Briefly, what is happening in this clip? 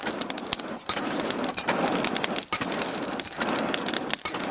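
Hand hammer striking red-hot steel prongs on a steel stake anvil.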